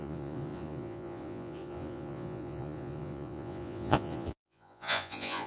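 A ladle clinking and scraping against a metal kadhai as nuts frying in ghee are stirred, in a cluster of sharp clinks near the end. Before that only a faint steady hum, broken by one sharp click about three and a half seconds in and a brief dead gap.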